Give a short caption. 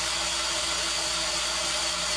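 Van Norman 777 boring bar running steadily, its motor driving the spinning cutter that takes metal off an engine cylinder wall to bore it 40 thousandths oversize. A constant whine of steady tones over an even hiss, with no change in speed.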